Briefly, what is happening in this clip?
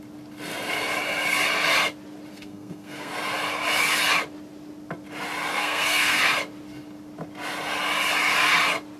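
Rosewood guitar fingerboard being hand-sanded with a radius sanding block, shaping the fingerboard's curve: six long scratchy strokes and a short seventh.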